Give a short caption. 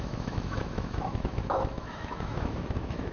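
Beagle panting steadily, mouth open and tongue out.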